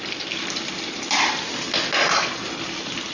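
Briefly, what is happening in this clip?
A spoon scraping and knocking against a skillet about half a dozen times while gravy is spooned over meat, over a faint steady sizzle of the gravy simmering in the pan.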